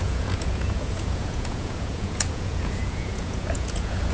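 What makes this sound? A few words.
computer mouse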